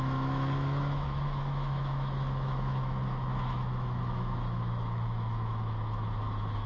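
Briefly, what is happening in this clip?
Flat-four engine of a Subaru BRZ / Scion FR-S / Toyota GT86 heard from inside the cabin while driving.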